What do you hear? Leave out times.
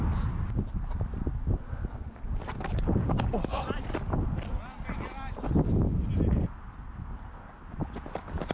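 Voices of players calling out across a cricket field, over wind rumbling on the microphone.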